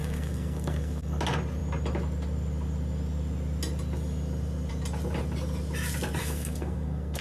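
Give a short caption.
Pita dough cooking in a nonstick frying pan on a gas stove, over a steady low hum. Spatulas tap and scrape against the pan.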